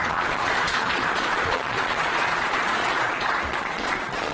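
Audience applauding, a steady patter of many hands clapping that fades near the end.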